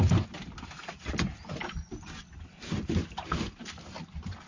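Fish being handled in a styrofoam cooler: one loud knock about a quarter second in, then irregular softer knocks and rustling as the fish are lifted and set back in.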